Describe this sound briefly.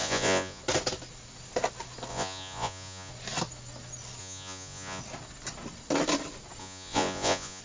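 Metal spoon knocking and scraping against a wok while stirring a frying chilli sambal, a run of sharp irregular clicks.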